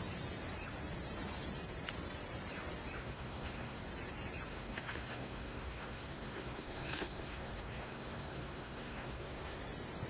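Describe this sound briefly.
Insects calling: a loud, steady, high-pitched drone.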